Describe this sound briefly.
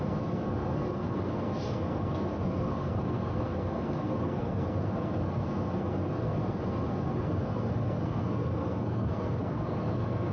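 Meitetsu 6800 series electric train running along the line, heard from on board: a steady rumble of wheels on rail with a constant hum.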